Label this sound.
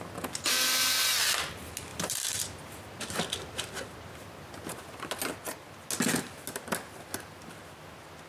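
electric screwdriver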